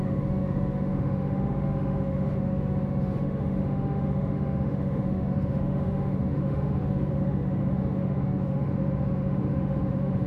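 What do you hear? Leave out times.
MAN NG 262 articulated bus's six-cylinder diesel engine running steadily, a low hum with a steady higher whine over it and no change in pitch.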